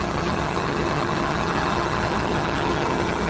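Lexus LS 4.6-litre 1UR-FSE petrol V8 idling steadily under the open bonnet. It runs very quietly and smoothly, the sound of a healthy engine.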